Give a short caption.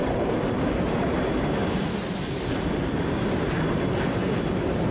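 Loaded container flat wagons of a freight train rolling past at close range.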